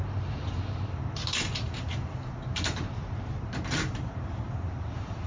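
Metal clicks and scrapes of deadbolt hardware being handled and fitted at the door's edge, with sharper clatters just under one and a half seconds in and again around two and a half and three and a half seconds in, over a steady low hum.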